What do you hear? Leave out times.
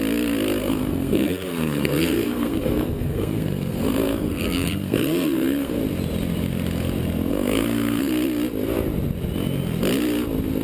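Honda CRF450R's single-cylinder four-stroke engine being ridden hard on a motocross track.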